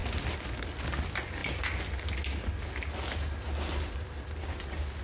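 Scattered light clicks and crackles of gloved hands handling a scooter's wiring loom and plastic connectors, over a steady low hum.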